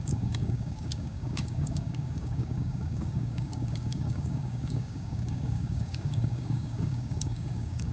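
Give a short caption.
Fire burning in a fireplace.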